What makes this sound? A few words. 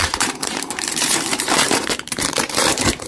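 foil wrapper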